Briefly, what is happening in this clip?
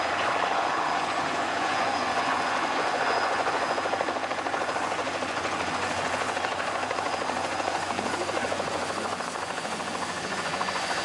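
Steam locomotive working a passenger train past at close range: a steady, continuous mix of exhaust and steam noise.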